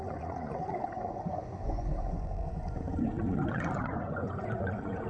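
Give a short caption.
Underwater bubbling and gurgling from scuba divers' exhaled regulator bubbles rushing past the camera housing.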